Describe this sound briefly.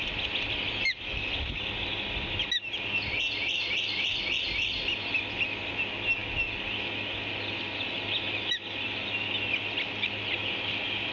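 Ospreys calling at the nest: a continuous stream of rapid, high-pitched chirps, with a few sharp knocks.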